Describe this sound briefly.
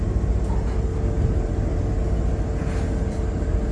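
Twin diesel engines of a Fleming 85 motor yacht running steadily underway, heard as a deep, even rumble inside the pilothouse, with a faint steady hum above it.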